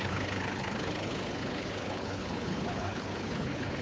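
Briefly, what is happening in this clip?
Sugar mill machinery running: a steady, loud mechanical drone with a constant low hum.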